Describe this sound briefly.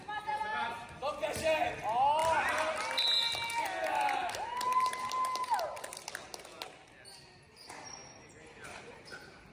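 Indoor volleyball play in a large gym: players' voices calling out and talking, mixed with repeated thuds of the ball being struck and bouncing, echoing in the hall.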